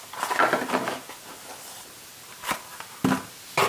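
Small plastic dropper bottles being pulled out of a corrugated-cardboard holder with a rustle and scrape of cardboard, then three light knocks as bottles are set down on a table in the second half.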